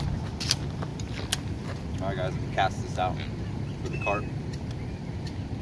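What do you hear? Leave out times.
Outdoor lakeside ambience: a steady low rumble.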